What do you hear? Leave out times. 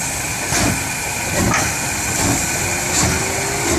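Steam locomotive 03 1010, a DR class 03.10 three-cylinder Pacific, pulling away from a station with regular exhaust chuffs from its chimney.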